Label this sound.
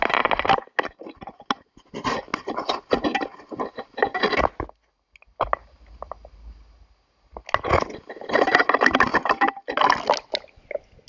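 rock scraping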